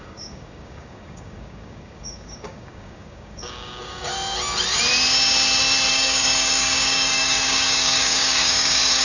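Cordless drill fitted with a hole saw, started about three and a half seconds in: it speeds up with a rising whine, then runs steadily at full speed while its bit cuts a small starting indent into the steel beam.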